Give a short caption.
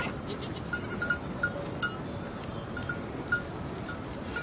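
Goats bleating as the herd is driven along.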